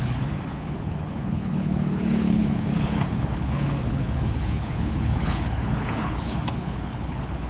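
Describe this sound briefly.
Steady engine and road noise heard from inside a moving car at city-street speed.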